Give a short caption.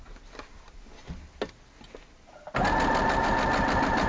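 Electric sewing machine stitching a seam at a steady, even speed in three runs.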